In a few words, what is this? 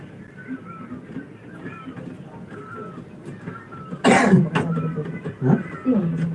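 cough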